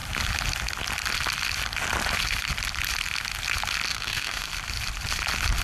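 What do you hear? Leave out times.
Typhoon wind buffeting the microphone, with rain and sea spray pelting the camera as waves break over the sea wall.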